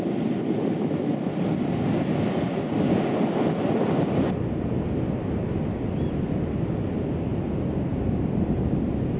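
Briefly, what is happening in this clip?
Surf breaking and washing up a flat sandy beach, mixed with wind buffeting the microphone.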